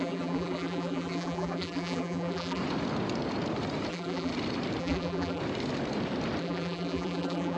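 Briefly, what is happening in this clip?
Mountain bike descending a dry dirt trail at speed, heard from a handlebar-mounted camera: a steady rush of wind on the microphone and tyres on dirt, with occasional knocks from the bike over bumps.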